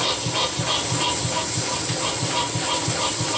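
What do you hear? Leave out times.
Mechanical power hammer pounding a red-hot steel blank for a chopper blade, striking in a rapid, steady run of blows.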